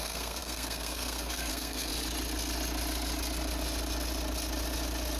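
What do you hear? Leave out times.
VW Tiguan's 2.0 TDI CFFB common-rail diesel idling steadily at about 1000 rpm.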